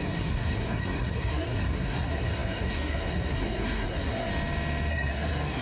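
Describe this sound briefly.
RC helicopter's motor, gears and rotor running at flight power, heard from a camera mounted on the helicopter itself: a loud, steady high whine over a rough rumble of rotor wash.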